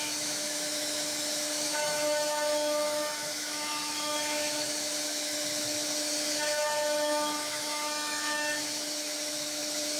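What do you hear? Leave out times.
CNC router spindle carving a relief pattern into a wooden board.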